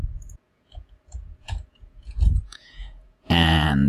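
Scattered clicks of a computer keyboard and mouse as a short password is typed into a form field, with a few soft low thumps between them. A man starts speaking near the end.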